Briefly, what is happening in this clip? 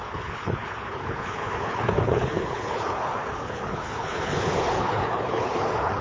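Diesel engines of earthmoving machinery running: a Volvo articulated dump truck tipping its body beside a Komatsu bulldozer, with other trucks and an excavator working behind.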